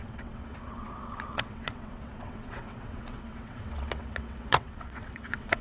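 Small plastic clicks and taps of a Walthers Proto 2000 RS27 model locomotive's body shell being handled and pressed onto its frame by fingers, with the loudest click about four and a half seconds in. A steady low hum runs underneath.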